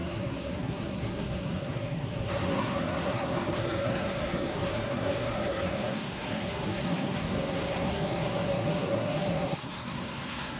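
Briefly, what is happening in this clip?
Vibrating sieve machine shaking wooden matchstick splints across its perforated metal deck: a steady mechanical rattle and hum with one constant tone.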